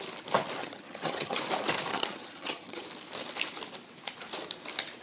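Tissue paper rustling and crinkling in irregular crackles as a hand rummages through a box.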